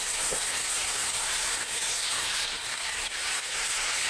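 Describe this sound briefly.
Chicken pieces frying in hot oil in a metal wok: a steady sizzle.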